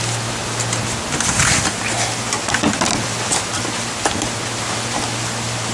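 Brief handling clicks and knocks: a cluster of sharp ones about two and a half seconds in and two lighter ticks over a second later, over a steady low hum.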